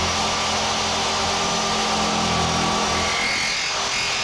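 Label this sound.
jigsaw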